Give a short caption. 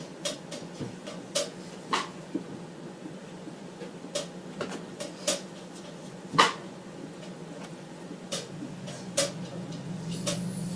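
Glasses, dishes and cutlery clinking in sharp scattered clicks over a low steady hum.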